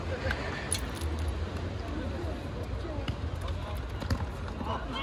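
Scattered voices calling out across an outdoor futsal court, with sharp knocks of the ball being kicked and a steady low rumble underneath.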